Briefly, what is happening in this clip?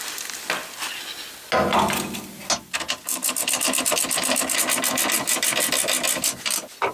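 Steel being worked, in a string of short cuts. First come scraping and grinding noises broken by brief gaps.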